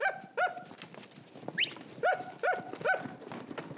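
A dog barking in two quick runs of three short barks, with a short rising yelp between them.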